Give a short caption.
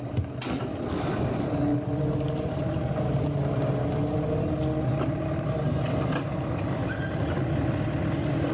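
Tracked excavator's diesel engine running steadily, with a few sharp knocks.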